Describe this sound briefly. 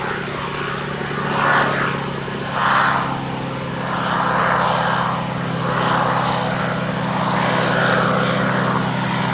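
Outdoor evening insect chorus.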